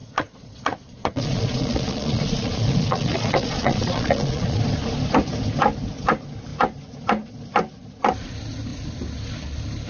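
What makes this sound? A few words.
knife chopping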